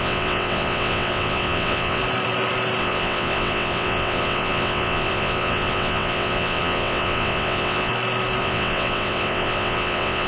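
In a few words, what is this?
electrical hum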